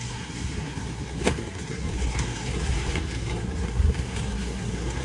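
Gravel bike rolling over wet dirt and gravel, its tyre noise mixed with wind rumbling on the microphone. There is one sharp click about a second in.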